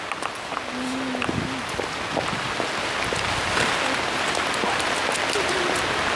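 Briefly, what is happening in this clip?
Steady rain falling, an even hiss with many scattered sharp ticks of drops landing.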